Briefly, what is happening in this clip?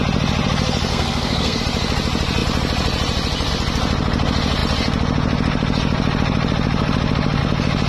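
Homemade circular saw bench ripping jackfruit timber: its drive runs steadily while the large toothed blade cuts through the wood. The higher cutting noise swells louder in two stretches as lengths are fed through.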